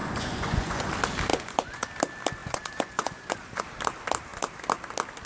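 Horses' hooves and coach wheels on the soft dirt of an arena floor, giving way about one and a half seconds in to scattered clapping from a small audience at about four claps a second. A single long whistle is held for a moment during the clapping.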